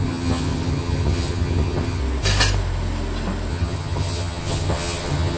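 Metal cooking utensils clinking against a frying pan and dishes, with one sharp clatter about two seconds in, over a steady low hum.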